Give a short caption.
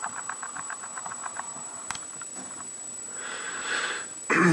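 A person's breath and throat sounds.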